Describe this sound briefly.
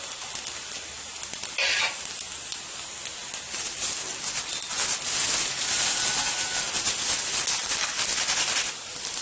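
Steel spatula scraping and tapping on a cast-iron tawa as a chapati is pressed and turned, with a steady sizzle of it cooking between the strokes.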